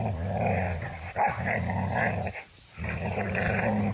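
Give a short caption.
Two dogs growling at each other in rough play.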